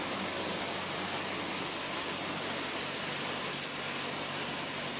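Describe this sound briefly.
Machinery of a pellet and briquette production line running continuously: a loud, steady mechanical clatter.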